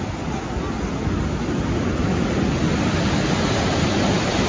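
Sea surf breaking in white foam around concrete breakwater blocks and washing over a pebble beach: a steady rushing roar, with wind on the microphone.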